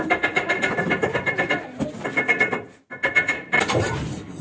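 Rapid rasping scrapes of a hand tool against the brick of an arch, in three runs: the first long, then two short ones after about two and three seconds.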